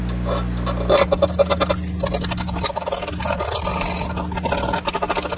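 A small hand file scraping in quick, faint strokes on the edge of a pressed-steel toy car body, with a sharper scrape about a second in.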